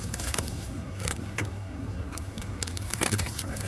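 Steady low hum of a supermarket aisle with scattered light clicks and rattles of handling. Near the end, a hand reaches in among plastic-wrapped snack bars in a cardboard display box.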